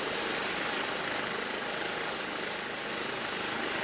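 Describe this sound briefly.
Eurocopter EC135 helicopter's twin turbine engines and rotor running, a steady high turbine whine over rotor noise.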